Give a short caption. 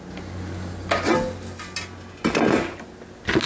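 Handling noise: a series of knocks and clatters as kitchen things and the camera are moved about by hand.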